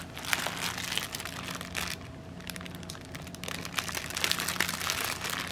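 Clear plastic bag of packed diamond-painting drill bags crinkling as it is handled and turned, a fast run of small crackles that eases off for a moment midway.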